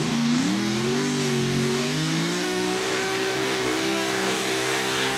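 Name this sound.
tractor engine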